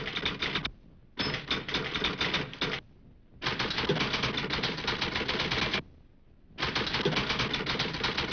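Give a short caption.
Typewriter typing in fast runs of keystrokes.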